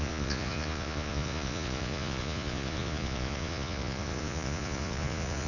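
Diesel-hydraulic engine of a KAI BB303 locomotive running steadily at low power as the locomotive rolls slowly along the track.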